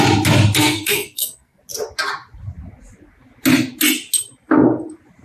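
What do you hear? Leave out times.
Hammer striking the ends of the motor-mounting bolts under a wooden sewing-machine table, knocking the tight bolts up and out: sharp metallic knocks with a slight ring, a quick run of about six, two lighter taps.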